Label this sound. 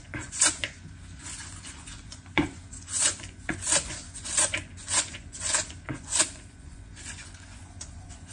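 scissors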